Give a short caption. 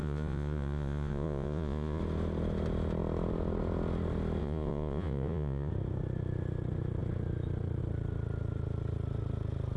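Small motor scooter engine running at low speed.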